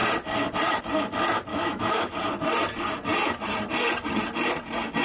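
Handsaw cutting through a thin wooden panel, quick, even back-and-forth strokes at about four a second.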